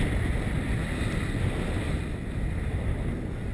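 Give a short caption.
Airflow buffeting a camera microphone carried by a paraglider pilot in flight.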